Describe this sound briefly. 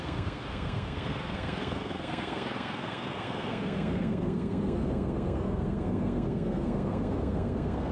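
CH-53K King Stallion heavy-lift helicopter hovering low, its rotors and turbine engines running loudly and steadily.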